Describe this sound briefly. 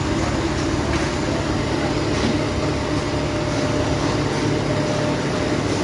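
Steady hum and rumble of shoe-factory machinery running.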